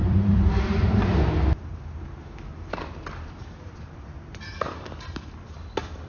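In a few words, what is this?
tennis ball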